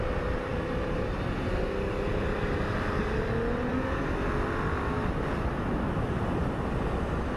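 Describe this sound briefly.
V-twin motorcycle engine heard from the rider's own bike, its pitch rising and falling as it accelerates and eases off through the bends, under a steady rush of wind noise on the helmet microphone.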